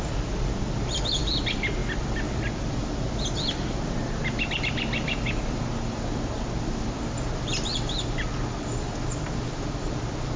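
Small songbirds chirping and calling: scattered short high notes, a quick rapid trill about four seconds in, and a cluster of calls around seven to eight seconds in. A steady low rumble of ambient noise runs underneath.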